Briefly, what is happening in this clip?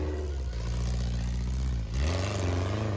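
Off-road buggy engine revving hard as it climbs a steep dirt bank, its pitch rising and falling again and again as the throttle is worked.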